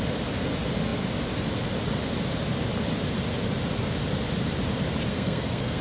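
Steady, even rushing noise with a low rumble, unchanging throughout; no barks or crow calls stand out.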